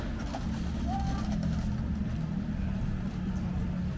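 City street traffic with a steady low rumble, and a single sharp click right at the start.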